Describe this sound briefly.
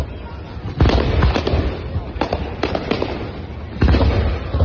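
Aerial fireworks shells bursting overhead: about a dozen sharp bangs at uneven intervals, several coming in quick succession, each trailing off into a lingering echo.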